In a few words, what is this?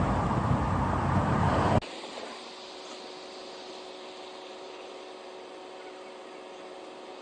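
traffic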